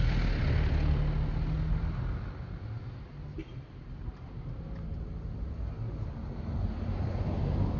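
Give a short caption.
Street traffic.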